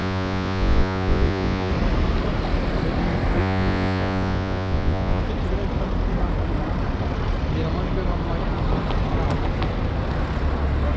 Ascolto il tuo cuore, città. I listen to your heart, city, Chapter LXXXVII - Monday at Piazza Vittorio with Frecce Tricolori passage in the time of COVID19 soundscape
"Monday at Piazza Vittorio with Frecce Tricolori passage in the time of COVID19" soundscape
Chapter LXXXVII of Ascolto il tuo cuore, città. I listen to your heart, city
Monday, May 25th 2020. Piazza Vittorio Veneto, Turin, with Frecce Tricolori aerobatic aerial patrol seventy-six days after (but day twenty-two of Phase II and day nine of Phase IIB and day three of Phase IIC) of emergency disposition due to the epidemic of COVID19.
Start at 2:58 p.m. end at 3:28 p.m. duration of recording 30’’00”
Coordinates: lat. 45.06405, lon. 7.69656
Piemonte, Italia